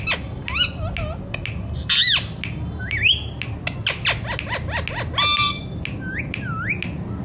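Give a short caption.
Indian ringneck parakeets giving whistled calls that swoop up and down in pitch.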